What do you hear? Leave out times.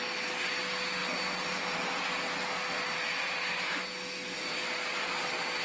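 Pet grooming dryer (a hose-fed blower) running steadily, blowing air over a wet kitten's fur to dry it.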